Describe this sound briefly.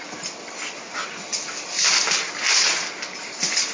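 Two dogs play-fighting on a wooden floor: a string of short scuffles and dog noises.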